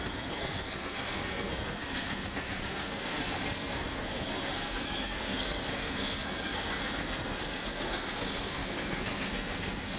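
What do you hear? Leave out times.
A BNSF manifest freight train, a long string of covered hopper cars, rolling past with a loud, steady rumble of steel wheels on the rails.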